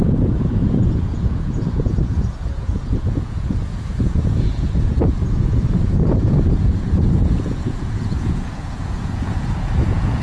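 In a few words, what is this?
wind noise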